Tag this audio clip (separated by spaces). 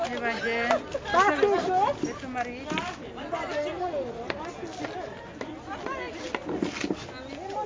city rwanda voices market ambience people field-recording